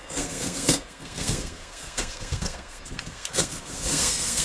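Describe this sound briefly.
Utility knife sawing and slicing through corrugated cardboard refrigerator packing, with the cardboard scraping and rubbing as it is worked loose, broken by a few sharp knocks.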